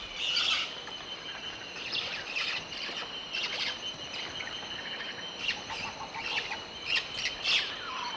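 Forest birds chirping and calling, many short scattered calls with one falling call near the end, over a steady high-pitched drone.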